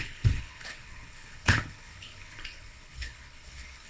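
Sleeved trading cards being handled and laid down on a playmat: a scattering of light taps and clicks, the clearest one a little under two seconds in.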